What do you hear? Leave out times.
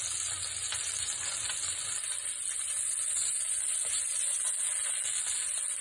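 Steak, garlic and thyme sizzling in foaming butter in a stainless steel frying pan, with fine crackles throughout.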